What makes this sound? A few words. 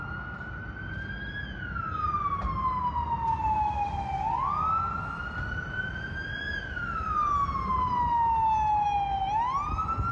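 siren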